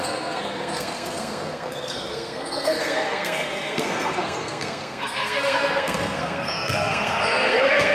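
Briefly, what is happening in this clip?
Basketball game sounds in a reverberant sports hall: the ball bouncing on the court among players' and spectators' shouts and calls.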